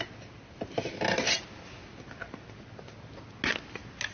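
Small handling noises of ink-stamping supplies on a tabletop: a brief rubbing scrape about a second in, then one sharp click and a softer tick near the end.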